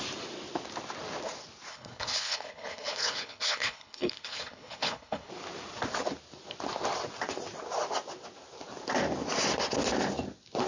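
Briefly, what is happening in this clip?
Books and papers being handled at a shelf and desk.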